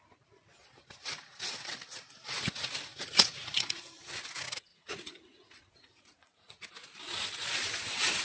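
Tall grass rustling as a person walks through it, in two stretches with a short quiet gap about halfway.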